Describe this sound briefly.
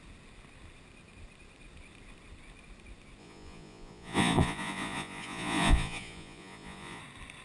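Handling noise close to the camera.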